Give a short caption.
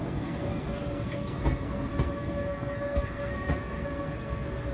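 JR West 105 series electric train approaching and running in alongside the platform, its rumble growing louder as it nears, with wheels clacking over rail joints.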